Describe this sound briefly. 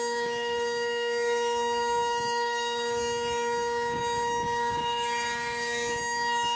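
Sentry 15V2T dual-tone rotating outdoor warning siren sounding a steady tone at full speed, its chord holding one constant pitch while the loudness swells and dips slightly. Gusts of wind buffet the microphone underneath.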